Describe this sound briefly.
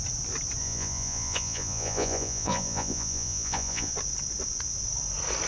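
Insects chirring steadily at a high pitch, with scattered slurps of noodles and broth and clicks of chopsticks and spoons against stainless steel bowls.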